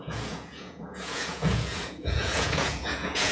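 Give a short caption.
A man breathing heavily in fright.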